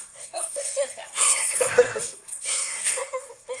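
Two young women laughing and giggling in short, broken fits while play-wrestling.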